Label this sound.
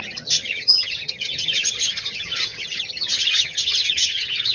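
budgerigar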